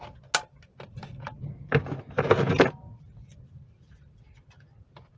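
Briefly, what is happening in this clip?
A plastic zip tie being pulled tight through its locking head.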